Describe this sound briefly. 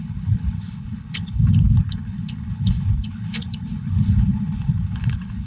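Low, uneven road and engine rumble of a car being driven in town traffic, heard from inside the cabin, with a few short sharp clicks.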